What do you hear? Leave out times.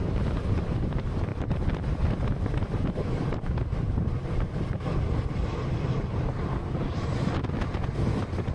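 Moving train, a steady loud rumble of wheels on track with wind on the microphone, and now and then a sharp click.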